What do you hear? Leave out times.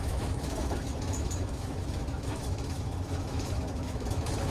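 Cummins ISBe diesel engine of a single-decker bus running steadily, with small rattles and clicks throughout.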